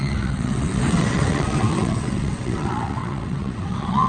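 Steel roller coaster train running along its track overhead: a steady low rumbling roar that grows a little louder about a second in.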